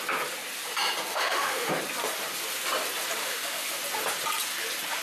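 Chopsticks stirring and clinking against ceramic ramen bowls, with bowls knocking on a stainless steel counter a few times, over a steady kitchen hiss.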